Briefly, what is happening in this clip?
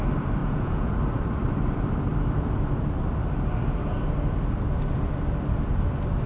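Madrid Metro train running with a steady low rumble that holds level throughout, with faint steady tones above it.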